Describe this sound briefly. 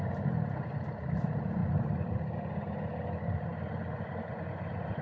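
Motorcycle running at riding speed: a steady low rumble of engine and wind noise.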